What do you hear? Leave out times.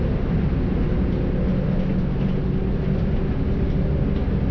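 Volvo B7R bus in motion: steady diesel engine and road rumble, with a faint drivetrain whine that rises and falls as the speed changes.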